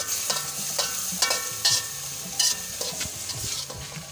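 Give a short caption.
Spatula stirring leafy greens in a wok: frequent clinks and scrapes of metal on the pan over a steady sizzle of frying.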